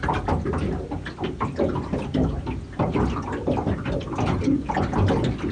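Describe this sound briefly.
Small waves lapping and slapping against the hull of a small fishing boat, with irregular knocks and splashes.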